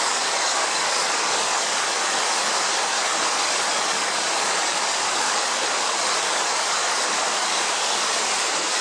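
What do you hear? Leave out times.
Fast-flowing river water rushing steadily.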